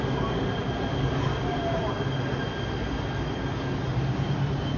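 Los Angeles Metro A Line light rail train, Kinkisharyo P3010 cars, running past the platform with a steady high-pitched wheel squeal over a low hum. The squeal stops near the end.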